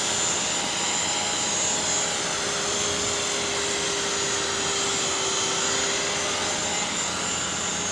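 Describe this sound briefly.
Align T-Rex 500 electric RC helicopter flying: a steady high motor whine, with the rotor's tones slowly rising and falling as it moves about. The helicopter has a sticker on its main blades that gives it a funny sound.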